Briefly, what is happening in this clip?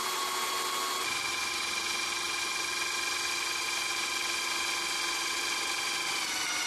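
KIMO 20V cordless drill running under load as it bores into dead tree wood, a steady motor whine whose pitch shifts slightly a few times as the bit works deeper.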